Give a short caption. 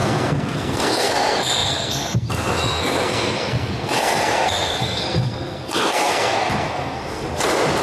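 Squash rally: the ball cracks off rackets and the court walls at an irregular pace, each hit echoing around the court, with short high shoe squeaks on the wooden floor between shots.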